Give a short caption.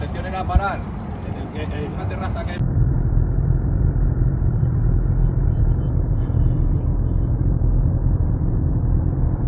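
Brief talk among a group of people.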